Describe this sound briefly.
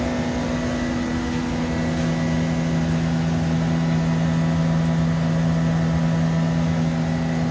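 Steady roar of a glassblowing studio's gas furnaces and blowers, with a deep layered hum.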